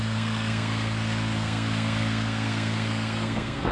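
Motorboat engine running at a steady cruising speed, with a constant low drone over the rush of the wake and the wind. Shortly before the end the drone stops and gusty wind noise takes over.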